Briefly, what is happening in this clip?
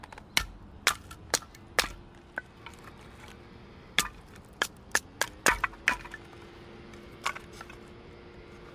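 Wood being split and broken by hand: sharp cracks and knocks in irregular clusters, with a patch of crackling in between.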